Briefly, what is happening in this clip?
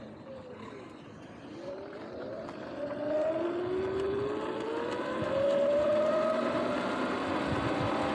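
Sur-Ron X electric dirt bike's motor and drivetrain whining.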